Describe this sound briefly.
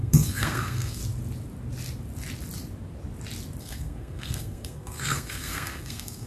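A fork stirring and tossing a moist chicken and vegetable salad in a glass bowl: faint, scattered clinks and scrapes of the fork on the glass with soft squishing of the mixture.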